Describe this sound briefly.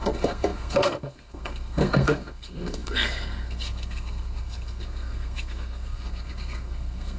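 Cardstock of a handmade paper gift box rubbing and scraping under the hands as its flaps are folded and pressed closed, with a few sharp clicks.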